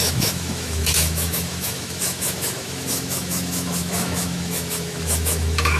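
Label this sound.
vise parts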